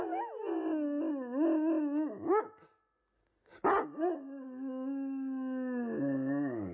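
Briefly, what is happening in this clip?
A dog 'talking' in long howling, yodelling vocalisations: three drawn-out bouts whose pitch slides up and down.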